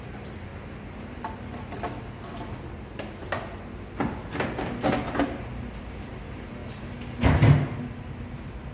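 Intercooler pipes and couplers being handled and fitted into a car's engine bay: scattered light knocks and clicks, a quick run of them about halfway through, then one heavier thump near the end.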